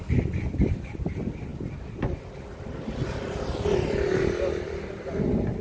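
Knocks and low thumps from a large wooden cabinet being tilted and shifted by hand across grass. About halfway through, a motor vehicle's engine rises and fades as it passes.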